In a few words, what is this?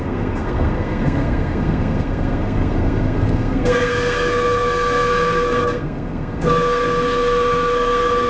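train horn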